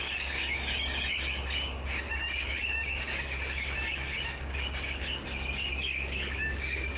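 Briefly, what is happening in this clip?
A flock of black currawongs (Tasmanian currawongs) calling, many overlapping calls at once in a continuous chorus, over a steady low hum.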